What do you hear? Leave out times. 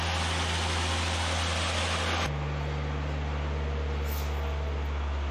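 Bobcat skid-steer's diesel engine running steadily with a deep low drone.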